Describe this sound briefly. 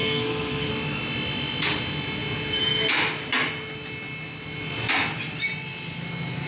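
Car-workshop machinery humming steadily, with sharp metal clanks of tools, mostly in pairs.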